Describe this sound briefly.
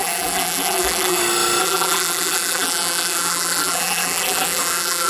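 St. Louis demonstration DC motor with an electromagnet field coil, running on two D-cells: a steady whir with brush-on-commutator hiss.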